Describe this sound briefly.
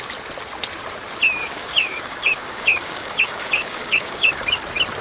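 A small songbird singing over steadily flowing water.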